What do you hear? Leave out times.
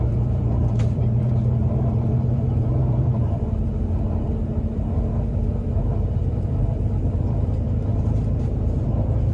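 Volvo B9TL bus's six-cylinder diesel engine and Voith automatic gearbox heard from inside the lower deck under way, a steady loud drone.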